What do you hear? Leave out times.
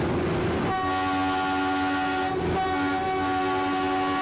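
Darjeeling Himalayan Railway train horn.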